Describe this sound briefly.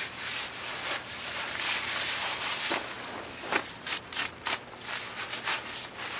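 Bursts of rubbing and rustling.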